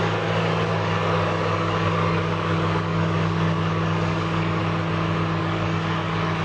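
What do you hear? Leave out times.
1998 John Deere 624H wheel loader's six-cylinder diesel engine running as the loader drives along.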